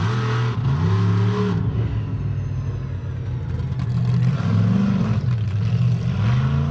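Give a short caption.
Bigfoot 2 monster truck's engine revving hard, its pitch climbing and dropping again and again as the throttle is worked.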